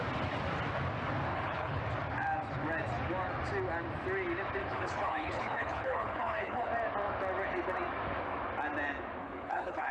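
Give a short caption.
BAE Hawk T1 jets' Adour turbofans at take-off power as a formation rolls and climbs away.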